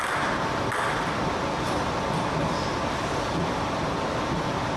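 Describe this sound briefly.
A table tennis ball bouncing a few times with sharp clicks.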